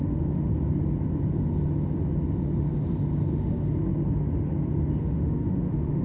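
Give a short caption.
Cabin noise of a Boeing 737-900ER taxiing.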